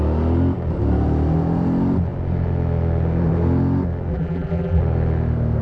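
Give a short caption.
Yamaha MT-07's 689 cc parallel-twin engine and exhaust under way: the pitch climbs as it accelerates and drops sharply at each gear change, several times, with steadier cruising in between.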